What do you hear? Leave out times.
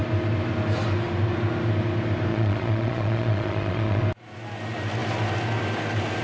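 JCB backhoe loader's diesel engine running steadily as it works.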